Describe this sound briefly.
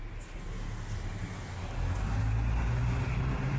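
City street traffic in the rain.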